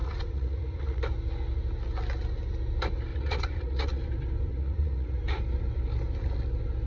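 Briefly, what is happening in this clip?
Excavator engine running steadily under load.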